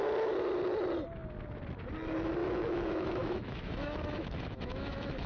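A man's long drawn-out screams on a fairground thrill ride, over a low rumble of wind buffeting the microphone. Two held cries of a second or two are followed by shorter, bending ones near the end.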